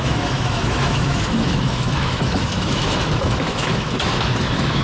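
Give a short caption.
Mack Rides wild mouse coaster car rolling out of the station and climbing the chain lift hill: a steady mechanical rumble and clatter of the lift heard from the car.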